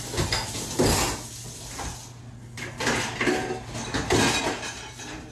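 Dishwasher racks being pulled out and dishes and pots clattering as they are rummaged through. The loudest knocks come about a second in and again just after four seconds, with smaller clinks between.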